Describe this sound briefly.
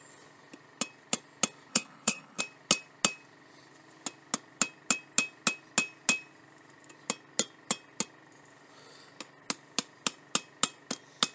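Hand hammer forging hot steel on an anvil.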